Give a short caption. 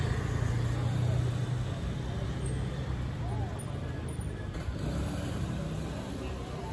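Street traffic.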